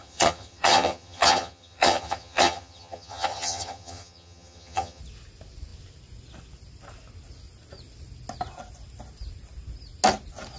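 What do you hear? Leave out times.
Machete chopping bamboo poles.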